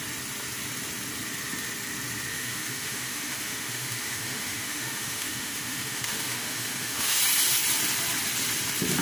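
Ground beef and diced bell pepper sizzling steadily in a stainless steel frying pan, the frying hiss growing louder about three-quarters of the way through as the meat is stirred with a wooden spatula.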